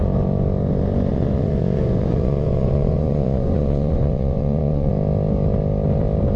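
Motorcycle engine running steadily at an even pitch, as when cruising at a constant speed.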